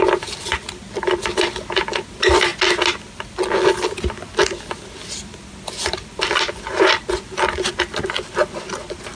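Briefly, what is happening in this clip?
A stack of Pokémon trading cards being gathered and squared on a wooden table: irregular slaps, clicks and riffles of card against card and against the tabletop.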